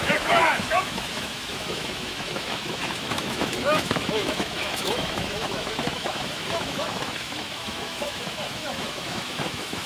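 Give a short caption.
A pair of horses pulling a marathon carriage through a water obstacle: hooves and wheels splashing through the water, with a steady rushing haze.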